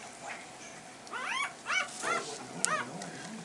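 A Rottweiler puppy whining: a string of about six short, high-pitched cries, each rising and falling in pitch, starting about a second in.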